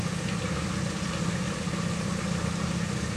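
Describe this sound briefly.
Steady low mechanical hum that holds an even level throughout.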